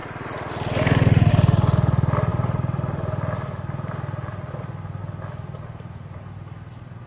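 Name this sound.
motorbike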